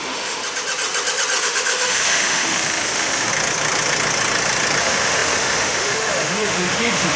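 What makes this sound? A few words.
diesel engine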